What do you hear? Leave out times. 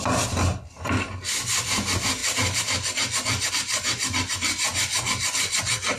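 Hand scrubbing of a greasy metal pan.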